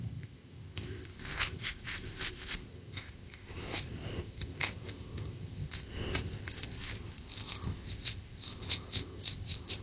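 Small plastic toy parts clicking and snapping as they are fitted and twisted together by hand, with a quick run of louder clicks near the end.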